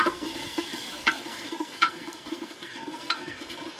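Long steel spoon stirring and scraping masala in a steel cooking pot, clinking sharply against the metal about four times, roughly once a second.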